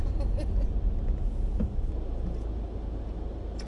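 Inside a moving car's cabin: steady low engine and road rumble, with one short click near the end.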